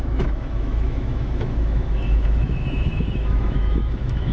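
Low, steady wind rumble on the microphone and road noise from a Mahindra XUV500 driving in traffic with its sunroof open, with a few light knocks.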